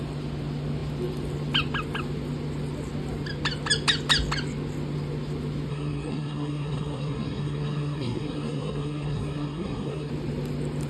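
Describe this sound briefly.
Rose-ringed parakeets giving about half a dozen short runs of rapid chattering calls.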